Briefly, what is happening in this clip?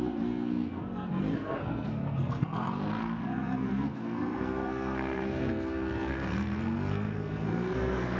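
UTV race car engines revving hard over a dirt track, the pitch climbing and dropping again and again as the cars accelerate and lift off the throttle.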